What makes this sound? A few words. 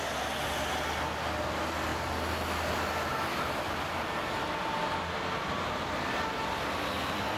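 ambulance siren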